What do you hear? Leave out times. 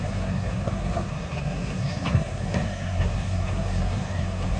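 Heavy diesel engine of earthmoving machinery running steadily at a low, even pitch.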